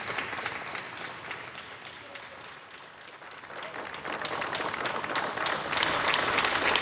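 A crowd applauding, a dense patter of many hands clapping that thins a little, then swells louder about three and a half seconds in.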